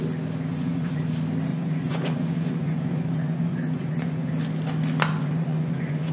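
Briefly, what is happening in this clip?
A steady low hum of a couple of held tones, with a few faint ticks over it.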